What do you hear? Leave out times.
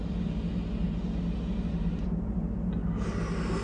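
A steady low hum throughout.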